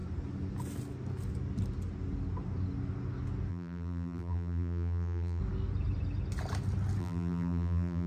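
Steady low motor hum, with two brief noisy rustles, one about half a second in and a longer one about six and a half seconds in.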